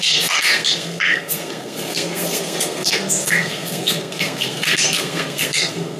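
Paper being folded and creased by hand: irregular crisp crinkles and rustles, in louder clusters near the start and about four and a half seconds in.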